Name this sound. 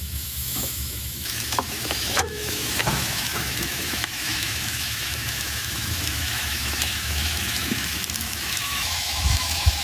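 sizzling food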